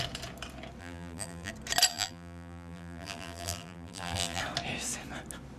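Ice cubes clinking and clattering against a drinking glass as they are scooped into it from an ice bowl, in several separate bursts and one longer rattle near the end.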